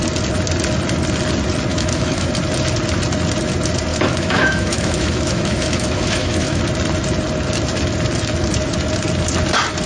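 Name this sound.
frying food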